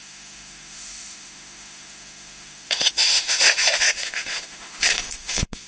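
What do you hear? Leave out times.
A faint steady hum.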